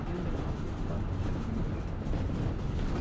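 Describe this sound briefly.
Steady running noise inside a London double-decker bus heard from the upper deck.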